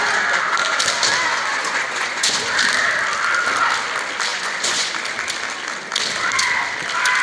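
Female kendo players shouting kiai, long high-pitched wavering yells, three times, over sharp clacks and strikes of bamboo shinai during sparring.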